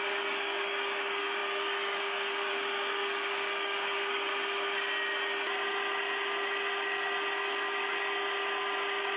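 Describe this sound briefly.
4-axis CNC milling machine running a roughing pass on a block of wood: a steady spindle whine over the cutter's chewing noise and the rush of dust extraction at the cutter. A few of the steady tones step to a new pitch now and then as the toolpath moves on.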